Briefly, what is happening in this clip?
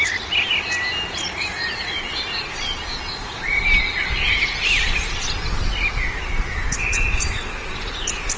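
Birds chirping and calling in the background.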